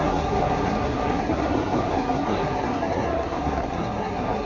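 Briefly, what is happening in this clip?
Diesel locomotive engine running loudly with a steady deep rumble, working hard as the train moves off and throwing sparks from its exhaust stack.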